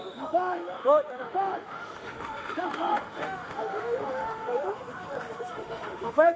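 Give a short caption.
Several voices shouting and calling out over one another at a youth football match, short high calls rising and falling in pitch.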